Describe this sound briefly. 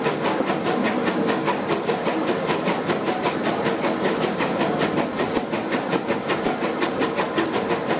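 Bulleid West Country class Light Pacific steam locomotive, a three-cylinder engine, working a train with a fast, steady beat of exhaust, along with hiss and the clatter of carriage wheels on the rails. It is heard close up from an open window of the leading carriage.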